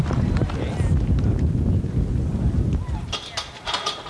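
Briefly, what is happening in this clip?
Horse galloping on arena dirt: a run of dull hoofbeats over a steady low rumble.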